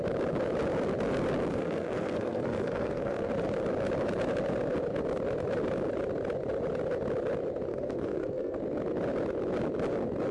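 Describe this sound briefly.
Suzuki GS500E's air-cooled parallel-twin engine running steadily at road speed, mixed with heavy wind noise on the helmet-mounted microphone. The level eases slightly a few times.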